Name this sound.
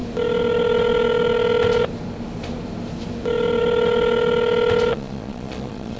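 telephone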